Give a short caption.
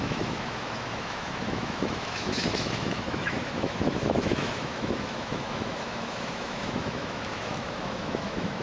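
Steady outdoor city noise: a traffic-like rumble with wind on the microphone, and scattered light knocks and clatter.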